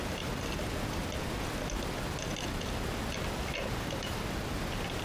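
Dog licking and gnawing at an empty dog-food tin, her teeth and tongue knocking against the metal in faint, irregular clicks, with one louder click about three and a half seconds in.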